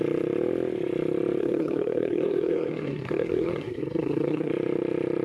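Small ATV (quad bike) engine running steadily while being ridden over grass. Its pitch wavers briefly about a second in and again around three seconds in, where it dips a little in loudness.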